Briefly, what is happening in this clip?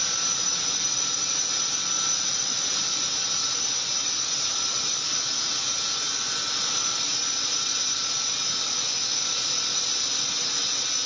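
7.5 horsepower CNC lathe facing a 17-4 stainless steel blank under flood coolant: a steady hiss of coolant spray and cutting, with a high, even whine from the sped-up machine sound.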